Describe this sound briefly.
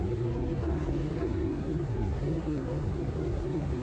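Steady drone of a ship's engines heard from the stern deck while under way, a low rumble with one constant hum that does not change.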